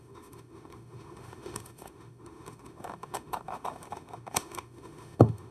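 Paper packaging being handled and torn open by hand: a run of small crinkles and clicks, busiest in the second half, with a sharp click and then a louder thud a little after five seconds in.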